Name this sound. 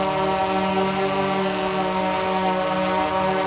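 drone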